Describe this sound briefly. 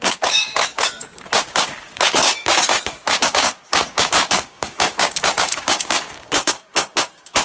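Rapid pistol gunfire in quick strings of shots with short pauses between, mixed with the clang of steel plates being hit.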